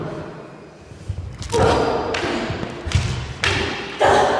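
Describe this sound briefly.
Plastic training swords knocking together in a sparring exchange, mixed with the fighters' shouted grunts of effort.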